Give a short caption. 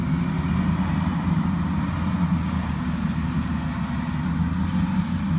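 Mustang MTL325 compact track loader's diesel engine running under load as the machine pushes dirt. Its low drone shifts in pitch a few times as the load changes.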